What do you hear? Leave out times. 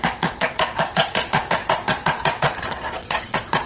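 Eggs being beaten with chopsticks in a plastic container.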